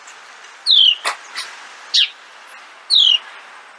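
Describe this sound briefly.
Eurasian tree sparrows chirping.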